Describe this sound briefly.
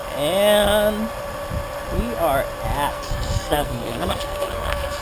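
Small electric wort pump running with a steady whine as it pushes wort through a plate chiller.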